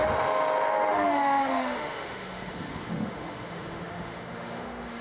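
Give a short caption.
Desert Aircraft DA-60 single-cylinder two-stroke petrol engine of a radio-controlled Yak 55M aerobatic plane, running with the throttle rising and falling as the plane hangs on its propeller.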